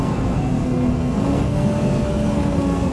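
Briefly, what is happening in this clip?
Volvo B7TL double-decker bus running, heard from the upper deck.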